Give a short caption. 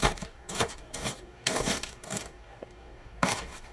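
Freezer frost being crunched in loud, irregular bites and scraped off a frost-caked freezer wall with a spatula, with clinks against the bowl.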